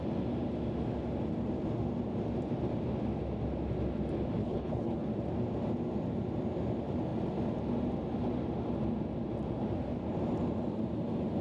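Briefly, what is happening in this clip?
Steady low rumble of a car's engine and tyres on the road, heard inside the cabin while driving through a road tunnel, with a faint steady hum running under it.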